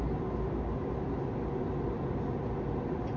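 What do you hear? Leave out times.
Airbus A321neo cabin noise in flight: a steady drone of engines and airflow, with a faint steady whine.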